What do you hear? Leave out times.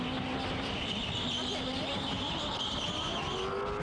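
Electric indoor go-karts racing around the track, their motor whine rising and falling as they speed up and slow down through the corners.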